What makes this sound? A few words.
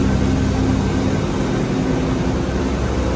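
diesel engine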